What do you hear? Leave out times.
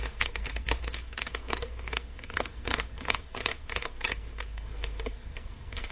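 Long fake nails tapping and scratching on a plastic shower-gel bottle.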